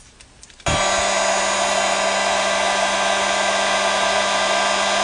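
Electric heat gun switched on about a second in and running steadily: a rush of blown air with a constant motor hum. It is blowing hot air onto the battery's BMS temperature sensor to trip the high-temperature charging cutoff.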